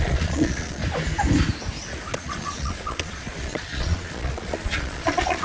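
A flock of domestic chickens clucking softly while foraging: a short run of clucks about two seconds in and another cluster near the end, faint over a low background rumble.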